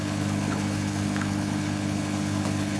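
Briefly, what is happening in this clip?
Steady low electrical mains hum, with a handful of faint, light clicks as a soldering iron tip works the pins of a surface-mount chip on a circuit board.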